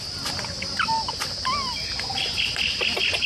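Steady high-pitched insect drone, with a few short chirping calls around the middle and scattered clicks and rustles that grow busier near the end.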